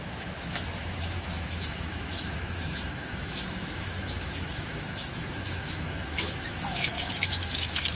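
Water dripping, small ticks a few times a second over a steady low rumble, with a louder crackling spell about seven seconds in.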